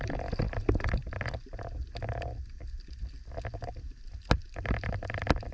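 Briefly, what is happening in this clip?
Underwater water noise picked up by an action camera.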